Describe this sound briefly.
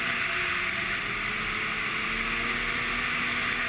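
Arctic Cat Sno Pro 500 snowmobile's two-stroke engine running under way, its pitch rising and falling with the throttle.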